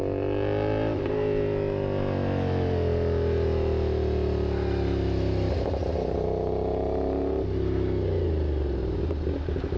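CFMOTO 450-series parallel-twin motorcycle engine under way: the revs rise briefly, ease down through a long steady stretch, climb a little again, then fall away about eight and a half seconds in to a low, uneven beat as the bike slows.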